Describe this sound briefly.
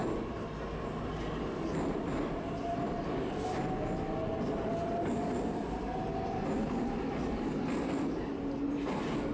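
Inside a 'Jubileinyi' metro car as the train pulls away and accelerates.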